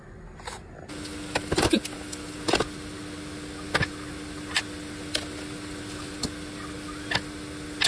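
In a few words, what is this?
frying food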